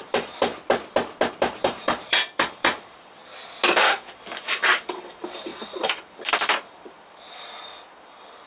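Hammer blows on a thin metal spring strip clamped in a bench vise, bending its end round: about a dozen sharp metallic strikes at roughly four a second, stopping about three seconds in. About a second later comes a single louder clatter as a tool is put down on the bench, then a few light handling knocks.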